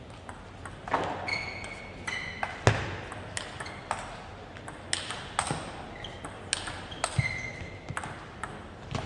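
Table tennis rally: the ball clicks sharply off rackets and table in a long, irregular series of hits, starting about half a second in. Short squeaks of shoes on the court floor come between hits as the players move and lunge.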